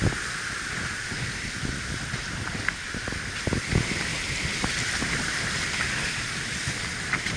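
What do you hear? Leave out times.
Steady rush of wind and water around a sailing yacht under way in a choppy sea, with a hissing water sound, wind buffeting the microphone, and a few light knocks scattered through it.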